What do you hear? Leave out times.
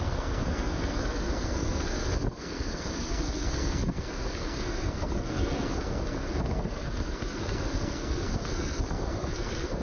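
Steady road and traffic noise from a car driving on city streets, with wind noise on the microphone.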